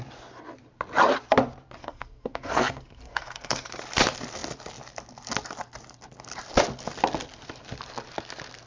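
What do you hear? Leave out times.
Hands tearing open and crinkling trading-card pack wrappers and handling cardboard card boxes: an irregular run of rustles, crackles and sharp clicks, with brief humming in between.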